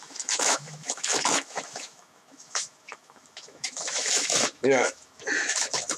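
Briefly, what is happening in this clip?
A mailed package being torn open and its packing rustled by hand: a series of short tearing and crinkling noises with brief pauses between them.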